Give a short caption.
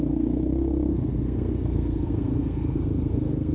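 Yamaha Warrior 350 quad's freshly rebuilt single-cylinder four-stroke engine running under way through its break-in ride, its note shifting with the throttle.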